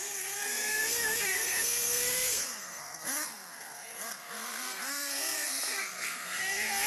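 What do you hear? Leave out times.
Small nitro glow-fuel engines of radio-controlled monster trucks revving hard, their pitch climbing and falling again and again with the throttle.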